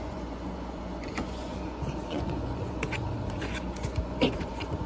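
Pokémon trading cards handled by hand, light rustling and flicking of the card stock with scattered soft ticks, the sharpest about four and a half seconds in.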